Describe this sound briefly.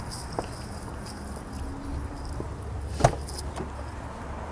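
Keys jangling and a few light clicks.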